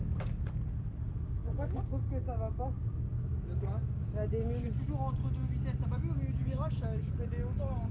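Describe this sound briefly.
A steady low engine drone with many sharp clicks and clinks of tools over it.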